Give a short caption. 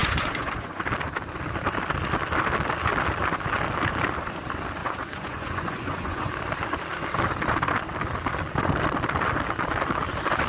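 Engine of a moving vehicle running steadily, with wind rushing over the microphone.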